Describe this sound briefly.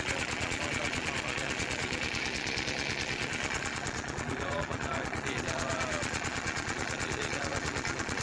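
Stationary diesel engine driving a sugarcane crusher, running steadily with a rapid, even beat of exhaust knocks.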